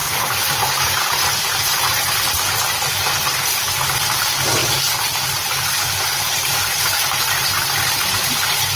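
Pomfret fish deep-frying in hot oil: a steady sizzle with fine crackling, and a brief louder knock about four and a half seconds in as a spatula lifts a fish from the pan.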